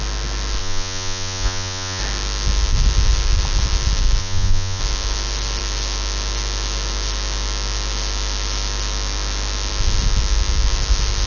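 Steady background hiss and low hum outdoors, with irregular low rumbles of wind on the microphone about two and a half seconds in and again near the end; the sound then cuts off abruptly.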